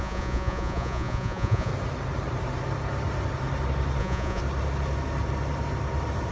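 Semi-truck's diesel engine and tyres droning low and steady, heard inside the cab, with the rumble swelling for a couple of seconds in the middle.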